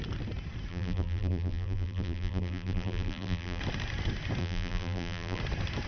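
Wind buffeting the microphone of a camera on a moving mountain bike, with many short knocks and rattles from the bike over a bumpy single-track trail.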